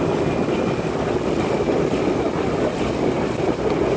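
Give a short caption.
Outboard motor of a motor launch running steadily, with a faint high whine that sags slightly in pitch, mixed with wind on the microphone.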